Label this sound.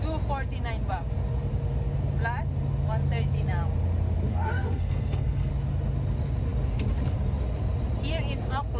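truck engine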